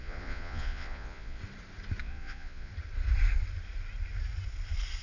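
Wind buffeting the skier-worn camera's microphone, with skis sliding on packed snow. The low rumble grows stronger about two and a half seconds in as the skier gathers speed downhill.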